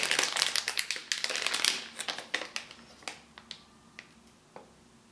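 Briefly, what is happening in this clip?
Clear plastic packaging bag crinkling as the foam squishy sealed inside is squeezed and turned.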